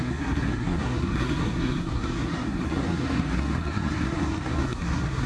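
Ducati Panigale's V-twin engine pulling at a steady speed in third gear, its pitch holding level, with wind rush over the microphone.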